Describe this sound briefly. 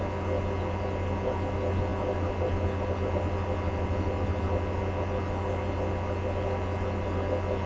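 Steady electrical mains hum with a faint hiss underneath, unchanging throughout; no other sound stands out.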